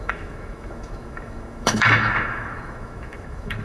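Chinese eight-ball break shot: about two seconds in, a sharp crack of the cue tip on the cue ball, followed a split second later by a louder crack as the cue ball hits the rack and the balls clatter apart. A few lighter clicks of balls knocking together follow near the end.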